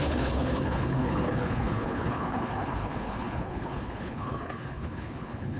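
A diesel railcar train passing over a level crossing, rumbling loudly at first and then fading steadily as it moves away.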